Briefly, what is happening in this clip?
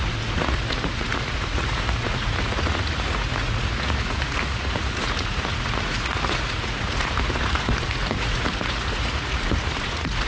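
Rain falling on an umbrella overhead.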